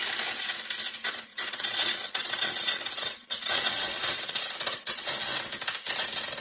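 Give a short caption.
Spool-gun MIG welding on 16-gauge aluminum sheet.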